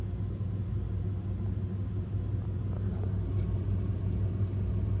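York rooftop gas package unit running steadily in first-stage (low-fire) heat: a constant low hum and rumble from its burners and fans.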